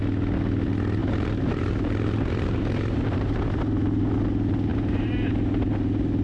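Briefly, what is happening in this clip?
A 2009 Harley-Davidson Fat Bob's Twin Cam 96 V-twin running at a steady cruise, with wind rushing over the microphone.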